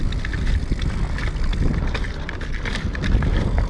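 Mountain bike riding down a dirt forest trail: tyres running over the dirt and roots with many quick rattles and clicks from the bike, over a steady low rumble of wind on the camera's microphone.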